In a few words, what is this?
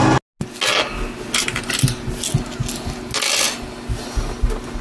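plastic parts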